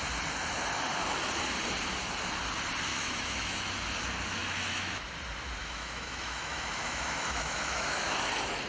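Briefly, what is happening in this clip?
Outdoor street ambience in falling snow.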